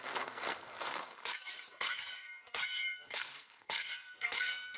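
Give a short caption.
Pistol-caliber carbine shots, too quiet for the shot timer to pick up.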